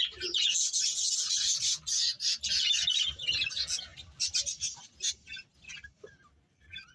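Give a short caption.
Budgerigars chattering: a rapid, high-pitched stream of chirps and warbles.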